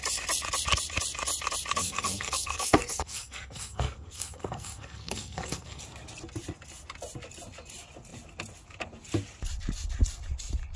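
Hand trigger spray bottle of degreaser being pumped in rapid, repeated strokes, each a short hiss of spray. A low rumble joins about nine seconds in.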